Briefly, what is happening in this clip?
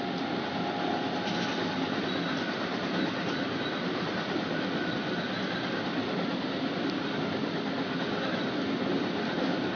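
Keisei Main Line electric train running, heard from inside the front car.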